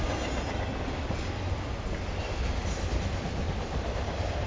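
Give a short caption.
Intermodal freight train of trailers on flatcars rolling past, steel wheels rumbling and clacking over the rail joints with faint high squeals from the wheels.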